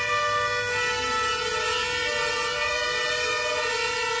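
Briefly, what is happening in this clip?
Fire engine sirens sounding together, several steady tones held at once.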